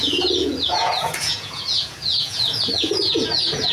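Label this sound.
chicks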